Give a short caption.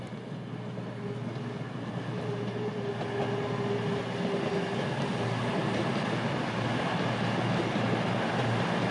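CrossCountry Voyager (Class 220/221) diesel multiple unit running along the platform, its underfloor diesel engines humming steadily over the rumble of the train.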